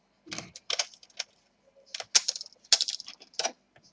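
Irregular clicks, taps and short scrapes of a tool and fingers on a laptop's plastic chassis and metal keyboard plate as the Wi-Fi antenna cables are pulled free.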